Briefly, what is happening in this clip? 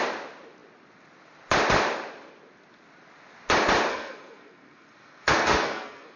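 Colt M4 carbine in 5.56 mm, fitted with a Troy Claymore muzzle brake, fired semi-automatically in slow, aimed single shots.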